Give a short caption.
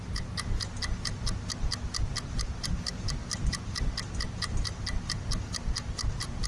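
Steady, evenly spaced ticking that keeps an unchanging rhythm, over a low hum.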